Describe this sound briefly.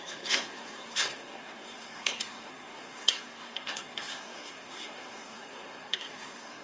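Hex key turning button-head screws into an aluminium rail.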